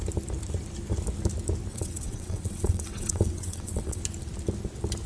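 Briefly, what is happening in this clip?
Hands mixing chopped herbs and spices in an earthenware dish, giving irregular small clicks and taps over a steady low rumble and faint hum.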